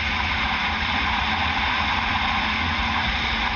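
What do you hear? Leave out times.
Sport motorcycle engine running at speed under heavy wind rush on the onboard microphone.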